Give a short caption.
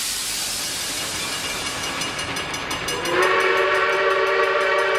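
Steam locomotive chime whistle on Reading and Northern 4-6-2 Pacific No. 425, blown in long drawn-out blasts as the engine approaches.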